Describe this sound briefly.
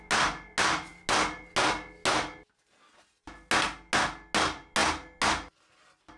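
Hammer and wooden mallet blows tapping particleboard pieces down onto and into a metal frame, in runs of quick strikes with short pauses.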